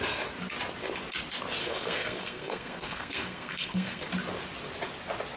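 A person eating rice and dal by hand: close-up mouth sounds of chewing and lip-smacking, heard as irregular wet clicks. Under them, her fingers mix rice on a plate.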